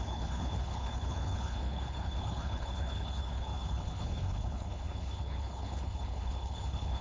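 Heavy diesel machinery, a tipped dump truck and a bulldozer, running with a low, steady rumble, plus a faint steady high whine.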